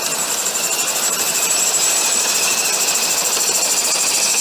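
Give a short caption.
Live-steam G-scale locomotive, an Accucraft C-19, hauling a freight train: steady steam hiss and the rolling of the cars, growing louder as the train draws close and passes.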